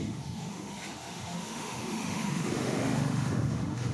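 An engine running steadily, growing gradually louder.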